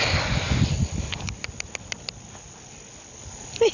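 Meadow insects chirring steadily at a high pitch, with a breathy rush in the first second and a quick run of about eight sharp clicks around one and a half seconds in. A person's voice comes in near the end.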